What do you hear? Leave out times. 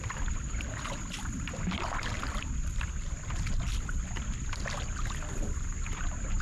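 Canoe paddle strokes: the blade dipping and splashing and water dripping and trickling as the canoe glides, with a few louder knocks.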